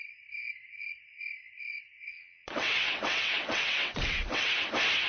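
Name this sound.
cricket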